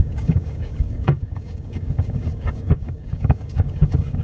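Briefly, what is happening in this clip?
Dough being kneaded by hand in a glass bowl on a wooden board: irregular thuds and knocks as the stiff dough is pushed and turned and the bowl shifts on the board, with rubbing and scraping in between.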